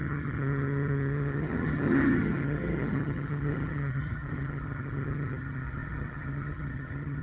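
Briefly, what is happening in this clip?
Yamaha MT-25 motorcycle's parallel-twin engine running at low speed. Pitch rises and falls as the throttle is opened and eased off.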